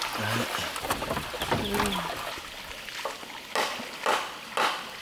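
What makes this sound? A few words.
strikes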